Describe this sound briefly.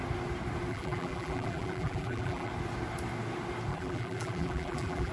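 A few sharp clicks of small metal parts as a fuser heat roller's gear, bearing and bracket are handled and fitted, over a steady mechanical hum.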